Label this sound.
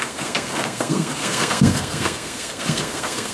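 puppies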